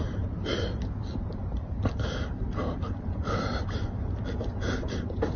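A man gasping and panting in quick, sharp breaths, about two a second, over a steady low rumble: cold-shock breathing while sitting in an ice-cold water tub.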